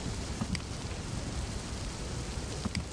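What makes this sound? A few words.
mouse click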